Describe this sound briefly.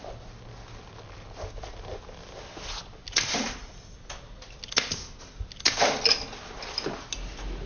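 A pneumatic stapler fires sharp shots into a shoe upper held on a last.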